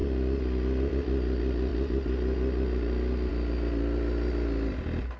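BMW S1000RR inline-four engine running at a steady idle, then switched off about five seconds in.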